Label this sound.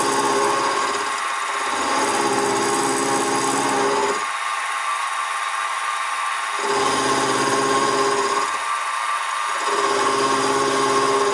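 milling machine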